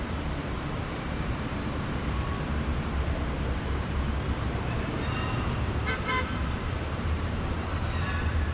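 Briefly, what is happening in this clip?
City street traffic heard from high above: a steady rumble of engines and tyres.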